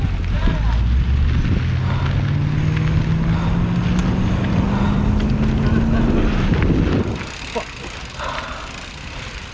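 Mountain bike riding on a dirt trail heard from a rider's camera: wind rumble on the microphone and tyre noise, with a hum that rises slowly in pitch over several seconds. The sound drops away suddenly about seven seconds in, leaving a quieter stretch with a few brief voices.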